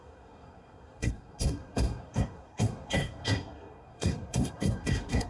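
Light metal-on-metal taps and clicks at the wheel-bearing snap ring of a steering knuckle, which the ring is being worked into its groove. About a dozen sharp clicks with a short metallic ring start about a second in, roughly three a second, and come quicker near the end.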